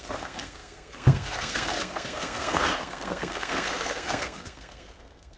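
Packing material rustling and crinkling in a cardboard shipping box as a hand rummages through it, with a short knock about a second in, then dying away near the end.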